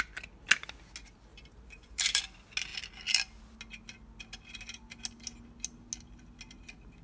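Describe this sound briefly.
Irregular small metallic clicks and clinks from handling steam-generator heating elements and their steel cover plate, with the brass terminal nuts knocking against the plate.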